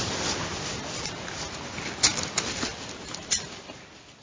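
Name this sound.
leaves rustling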